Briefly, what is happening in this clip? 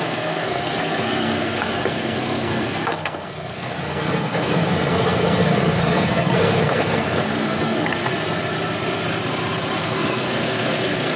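Audi A4 B5's 1.6-litre ADP petrol four-cylinder engine idling steadily.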